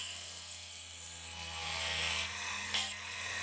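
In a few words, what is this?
electric drill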